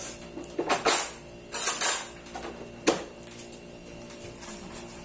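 Kitchenware clattering: dishes and utensils knocked and clinked together in three short spells, about one, two and three seconds in, over a steady low hum.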